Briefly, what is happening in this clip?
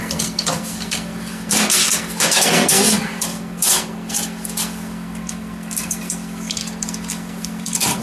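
Irregular metallic clicks, clinks and knocks as valve springs, retainers and keepers are fitted to a 5.7 Vortec cylinder head using a lever-type valve spring compressor. A steady low hum runs underneath.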